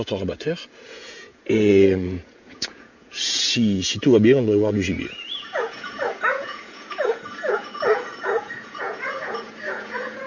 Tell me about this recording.
Une battue organisée sous le mont Julien, on entend les chiens qui pistent une demie douzaine de sangliers. A beat organized under the mount Julien, one hears the dogs that track half a dozen wild boars.